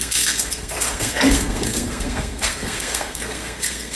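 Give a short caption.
Kitchen handling noises: scattered light taps and clinks of dishes and utensils being worked with.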